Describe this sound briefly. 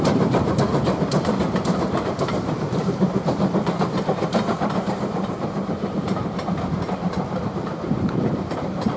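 GWR 'Small Prairie' 2-6-2T steam tank locomotive hauling a train of coaches across a viaduct.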